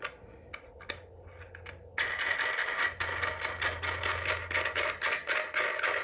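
Steel ground spike turned by hand through a metal base plate while its nut threads on, giving scattered light clicks at first, then a fast, continuous metallic clicking rattle from about two seconds in.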